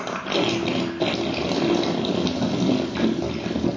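The last of a bath's water draining down the plughole through its metal strainer: a continuous watery rush with irregular bubbling.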